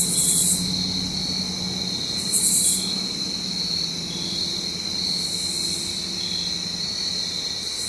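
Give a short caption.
Crickets and other insects chirring at dusk: a steady, pulsing high trill throughout.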